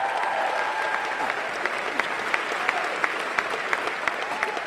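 Audience applauding and cheering, with a held shout in the first second and one person's sharp claps standing out at about three a second.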